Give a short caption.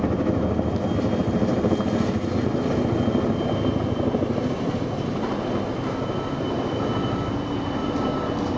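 Tandem-rotor logging helicopter hovering overhead on a long line, its rotors beating in a fast, steady chop over the engine noise.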